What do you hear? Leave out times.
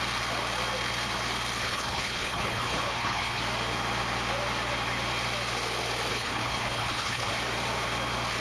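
Fire apparatus diesel engine running steadily under load, driving the pump that feeds the flowing hose lines, with a constant low hum.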